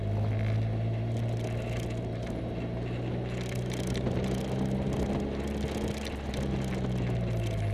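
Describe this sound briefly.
Caterham Super Seven's engine heard from the open cockpit while driving at low speed, its note steady.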